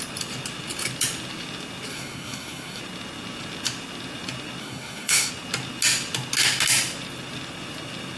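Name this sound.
lock picks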